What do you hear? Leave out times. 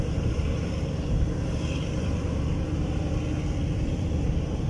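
Wind buffeting the microphone: a steady low rumble.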